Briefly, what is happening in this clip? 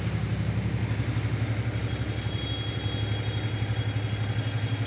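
A vehicle engine runs steadily at low speed while driving through street floodwater, with a constant hiss of water.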